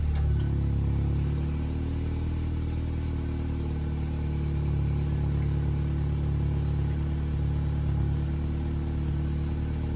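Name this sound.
car exhaust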